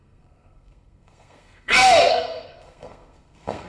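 A karate student's kiai in Shotokan kata: one loud, sharp shout about two seconds in, its pitch falling as it trails off. A shorter, quieter burst follows near the end.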